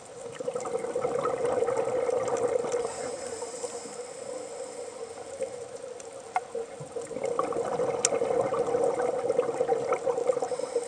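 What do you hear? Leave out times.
Scuba diver breathing through a regulator underwater.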